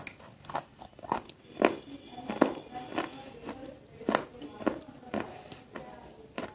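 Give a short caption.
A person biting and chewing a crunchy snack.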